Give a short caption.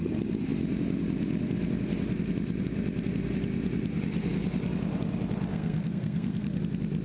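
Sport bike engine and wind noise heard from a helmet camera at highway speed.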